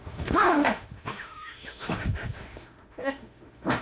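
Small terrier-type dog vocalizing, with a loud bark-like sound about half a second in and a few shorter, quieter noises after it. This is a grumpy dog guarding its owner on the bed.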